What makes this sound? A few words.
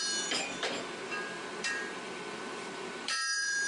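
hammer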